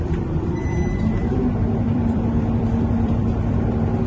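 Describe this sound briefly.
Scania K230UB bus running under way, heard from inside the cabin: a steady engine and drivetrain hum with the drone of a radiator fan that is uncommonly loud and weird.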